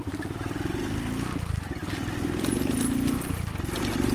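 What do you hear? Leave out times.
Honda Twister's 110cc single-cylinder four-stroke engine running on the move with its air filter removed, a modification meant to give it a racier sound. The engine note rises and falls again and again with the throttle, with gusty wind noise on the microphone.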